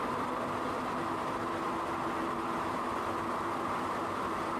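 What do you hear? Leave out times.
Montreal Metro Azur (MPM-10) rubber-tyred train heard from inside the car, running between stations with a steady rumble and the whine of its traction motors.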